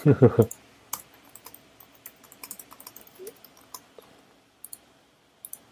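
A short laugh, then scattered light clicks from a computer keyboard and mouse, with two pairs of sharper clicks near the end.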